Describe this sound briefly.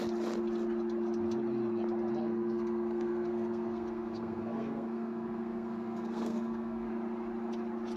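Hands and a tool working at a bolt on a car's steel dashboard support bar.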